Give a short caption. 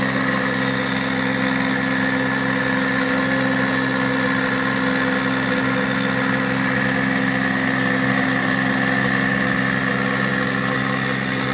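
Universal motor rewired as a pulse motor, running steadily.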